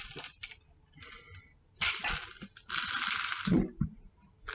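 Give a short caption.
Fingers brushing and pushing fine sand over and between small stones in a ceramic planter bowl.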